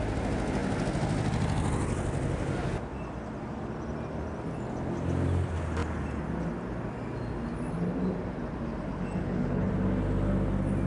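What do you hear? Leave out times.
Road traffic: motor vehicle engines running and passing.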